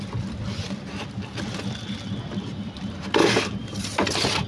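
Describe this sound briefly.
Cardboard toy box and its packaging being handled and opened.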